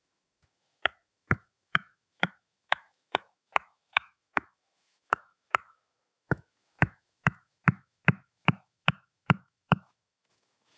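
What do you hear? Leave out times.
Wooden tent pegs being hammered into forest ground by hand.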